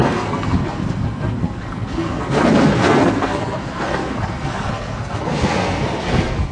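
Choppy sea waves washing against a concrete seawall, surging three times, near the start, about two and a half seconds in and about five and a half seconds in, with wind buffeting the microphone.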